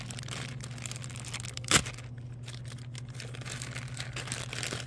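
Thin plastic Happy Meal toy bag crinkling and tearing as hands pull it open, with one sharp snap about two seconds in. A steady low hum runs underneath.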